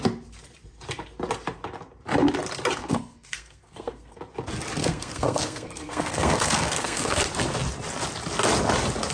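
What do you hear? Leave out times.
Plastic bags and packaging rustling and crinkling, with scattered light knocks, as groceries are unpacked.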